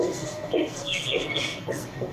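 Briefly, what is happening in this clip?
Felt-tip marker strokes on a whiteboard as words are written, short irregular scratches.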